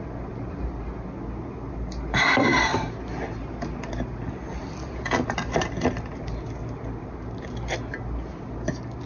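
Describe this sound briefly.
Table-top food handling.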